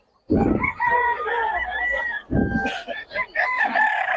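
Roosters (gamecocks) crowing: one long crow starts about half a second in and a second starts about two seconds later, overlapping with other crowing.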